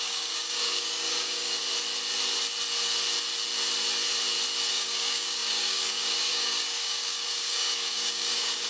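Power-tool motor running at steady high speed while a 6.5 mm diamond core bit grinds into porcelain tile, a continuous whine over a gritty grinding noise.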